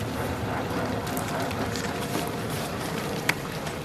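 Steady background rumble and hiss of outdoor location sound, with a faint steady hum and a single sharp click about three and a half seconds in.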